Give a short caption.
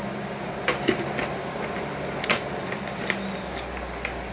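Domestic cat eating dry kibble from a bowl: faint, irregular crunches and clicks.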